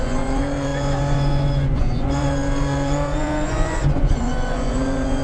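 Interior sound of a BMW 325 Group A rally car's straight-six engine pulling hard under acceleration, its pitch climbing, with a short dip in revs about one and a half seconds in and a drop about three and a half seconds in before it climbs again.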